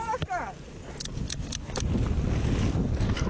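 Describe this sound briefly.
Mountain bike setting off down a dirt singletrack.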